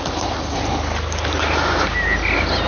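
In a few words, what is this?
tent clips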